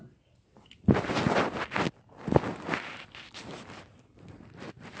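Rustling and bumping of a phone being handled and moved around, with a sharp knock about two and a half seconds in.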